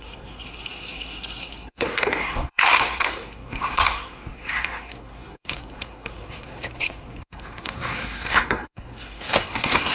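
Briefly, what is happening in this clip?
Close-up diamond painting handling sounds: an irregular run of short crackles, clicks and rustles as plastic film and a bag of resin drills are handled.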